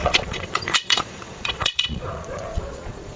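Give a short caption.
Steam hissing from a clamped aluminium pressure pot.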